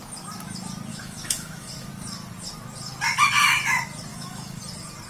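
A rooster crows once, briefly, about three seconds in. Underneath there is a steady low hum and faint, rapid high chirping.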